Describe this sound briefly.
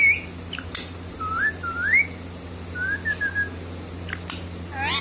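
Rose-ringed parakeet giving a string of short whistles that swoop up and down.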